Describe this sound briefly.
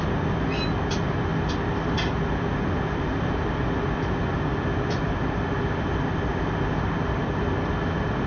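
Steady cabin noise of an Airbus A319 in flight: a constant rushing drone of airflow and its CFM56 engines.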